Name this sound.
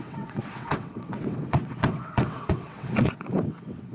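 ice cracking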